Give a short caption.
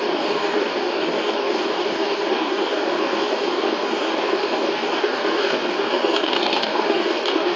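Small FA.MT.047 model Stirling engine with a glass piston, running steadily on its alcohol burner: a fast, even beat from the piston and crank linkage.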